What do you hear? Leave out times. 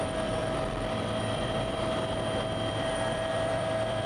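Helicopter heard from inside its cabin: a steady high turbine whine over the low, evenly pulsing throb of the rotor.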